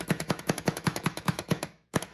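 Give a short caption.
Hand-pressed plunger food chopper chopping onion: rapid, even clattering strokes in a long run, a short pause.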